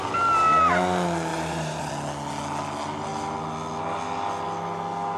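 Propeller engine of a radio-controlled aerobatic model airplane flying past, its pitch dropping about half a second in as it goes by, then running steadily.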